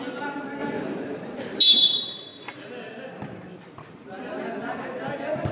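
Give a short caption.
Futsal match in a covered hall: players and spectators calling out, with short thuds of the ball being kicked.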